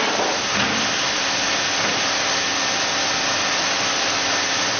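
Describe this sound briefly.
Sawmill log bandsaw (Ustunkarli UHM 140 H) running and sawing logs fed by a hydraulic log carriage: a loud, steady sawing noise throughout.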